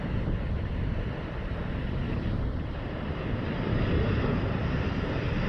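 Ocean waves breaking on a stony shore, a steady rush of surf mixed with wind rumbling on the microphone; it grows louder about two-thirds of the way through.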